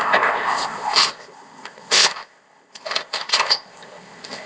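Sharp mechanical clicks and clacks. Two louder clacks come about a second apart, then a quick run of lighter clicks, with more clicks near the end. A steady hiss underneath cuts off about a second in.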